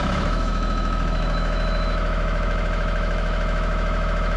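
Kohler marine generator set running just after start-up: a steady engine drone with a steady high-pitched whine over it.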